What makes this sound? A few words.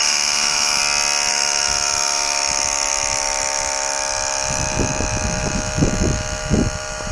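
air compressor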